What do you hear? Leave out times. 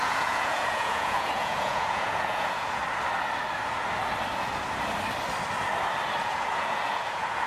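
SNCF BB 27000 electric freight locomotive and its long rake of covered freight wagons rolling past close by: a steady rush of steel wheels on rail with a sustained ringing tone.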